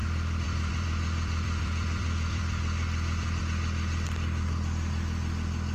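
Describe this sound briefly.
Cummins 5.9 inline-six turbo diesel idling steadily at about 800 rpm.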